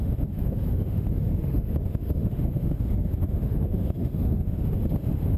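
Wind buffeting a camera microphone riding on a vehicle's loaded bike rack while driving: a loud, steady low rumble, with the vehicle's road noise underneath.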